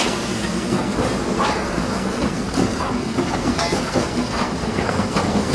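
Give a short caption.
Narrow-gauge steam train heard from on board the moving locomotive: a loud, dense clatter of wheels and running gear over the track.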